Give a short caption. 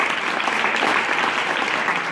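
Audience applauding.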